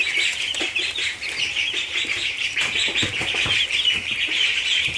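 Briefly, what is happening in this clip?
A brood of young chicks peeping continuously, with many high chirps overlapping.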